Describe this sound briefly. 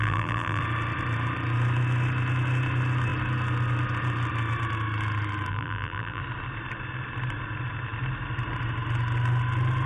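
Harley-Davidson Street Bob's V-twin engine running under way, its note slowly rising and falling with the throttle through the bends.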